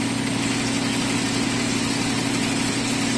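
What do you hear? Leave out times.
Steady low electrical hum with an even hiss underneath, from the reef aquarium's running pumps and equipment.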